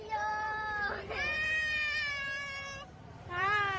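High-pitched voices calling out in long, drawn-out cries, like playful shouts. The longest is held for about a second and a half. After a short pause near the end, another starts.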